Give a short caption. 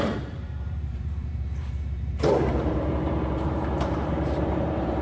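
Blanchard No. 20 vertical rotary surface grinder under power.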